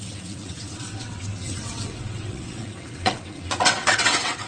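Dishes and utensils clattering at a kitchen sink over a steady low hum: a single sharp clink a little after three seconds in, then a short burst of clattering just after.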